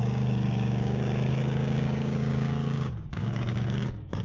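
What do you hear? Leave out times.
Chevy mud truck's engine revving hard as it churns through a mud pit.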